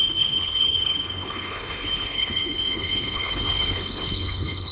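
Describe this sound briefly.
Wheels of a Transport for Wales Class 143 Pacer diesel unit squealing against the rails as it moves slowly past, a loud, high-pitched squeal of several tones that shift in pitch, over a low rumble from the train.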